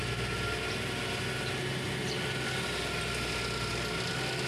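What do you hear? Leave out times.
Hitachi hydraulic excavator at work on railway track laying.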